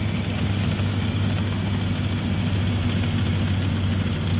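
Gyrocopter's engine and rotor heard from the cockpit on the approach to the runway: a steady low drone under a broad rush of wind noise, during practice for an emergency landing.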